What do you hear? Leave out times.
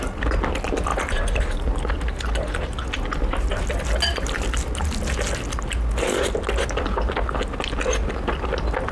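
Close-miked mukbang eating sounds sped up to double speed: rapid chewing, lip smacking and crunching as rice, curry and fried meat are eaten by hand, heard as a dense, quick run of wet clicks and crackles.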